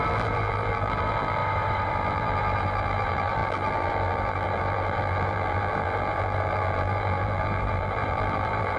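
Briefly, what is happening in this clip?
2006 Yamaha FJR1300's inline-four engine running at a steady cruise. It sounds muffled because it is recorded through a closed waterproof dive case mounted on the bike.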